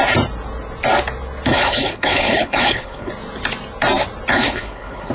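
Hand file rasping across the soldered joint of a silver ring, filing off leftover borax flux: a series of short strokes in uneven runs with brief pauses between.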